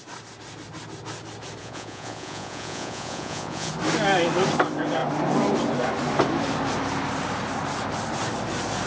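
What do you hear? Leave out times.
A brush scrubbing an outboard motor's engine cowling in rapid back-and-forth strokes, working a cleaner into the surface.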